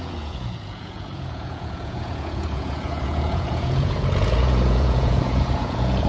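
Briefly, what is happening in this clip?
Nissan Patrol K160's engine revving under load off-road.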